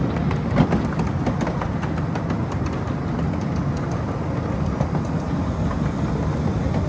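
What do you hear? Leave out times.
Wheels of a small ride-on railway car rolling along the track: a steady rumble with scattered clicks and clacks.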